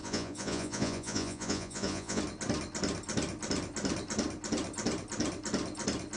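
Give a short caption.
Severely out-of-balance ceiling fan.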